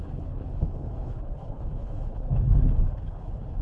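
Car driving, heard from inside the cabin: a steady low rumble of engine and road noise that swells louder for about half a second past the middle, with a few faint clicks.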